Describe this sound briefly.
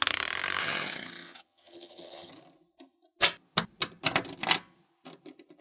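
Small neodymium magnetic balls clicking and snapping together as rows and strips of them are laid down and joined on a hard tabletop. Two longer stretches of dense rattling and scraping come as whole strips of balls are slid or rolled into place.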